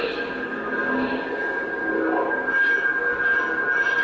Franz Kafka's Museum, Praha, Czechia - (93e BI) Excerpt from the exhibition
(in that spot on the map - this is what you hear).
Recorded with Soundman OKM + Zoom H2n